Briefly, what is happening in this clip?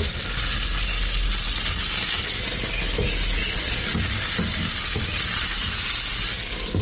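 Fish pan-frying in hot oil in a wok over medium heat: a steady sizzle, with a few light knocks against the pan.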